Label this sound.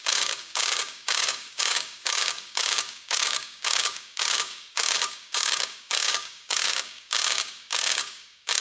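impact wrench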